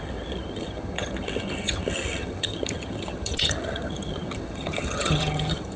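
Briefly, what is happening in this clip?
A person biting into and chewing a cheddar cheeseburger, heard as quiet close-up eating sounds.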